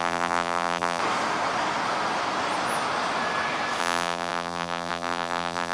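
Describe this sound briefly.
Steady hum of road traffic on a nearby bridge, an even wash of noise with no single vehicle standing out.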